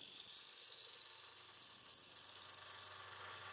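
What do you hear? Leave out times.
Veritas 3/8" dowel maker cutting a chinaberry blank spinning on a wood lathe at about 3,000 RPM: a loud, shrill squeal whose pitch wavers and glides up and down as the cutter is fed along the blank.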